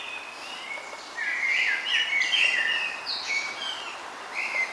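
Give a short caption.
Woodland songbirds singing.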